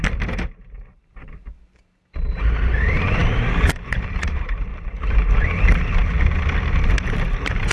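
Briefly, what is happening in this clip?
On-board sound of an RC monster truck driving fast over grass and gravel: a steady rushing noise from the tyres and the ground, full of rattling clicks.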